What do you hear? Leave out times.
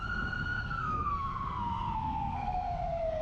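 Emergency vehicle siren.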